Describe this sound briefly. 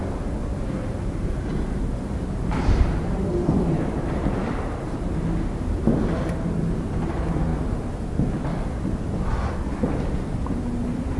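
Steady low rumble of room noise, broken by a few soft thumps.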